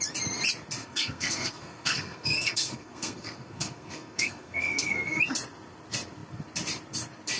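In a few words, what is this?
parrot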